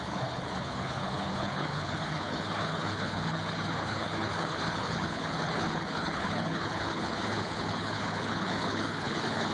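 A monster truck's engine running loudly at a fairly steady pitch, without big revs or impacts.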